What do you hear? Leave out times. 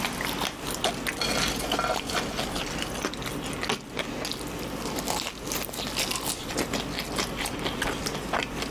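Close-miked chewing of crispy fried chicken and french fries.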